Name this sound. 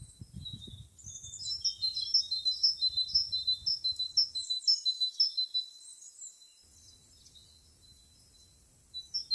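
lapwing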